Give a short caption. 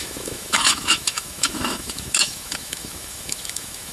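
Sharp metal clinks of a small camping kettle being handled as its lid is fitted on and it is set down on burning logs.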